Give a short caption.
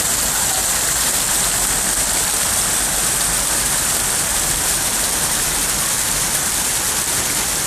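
Water pouring down a fountain wall into a channel: a steady splashing hiss that slowly grows a little fainter.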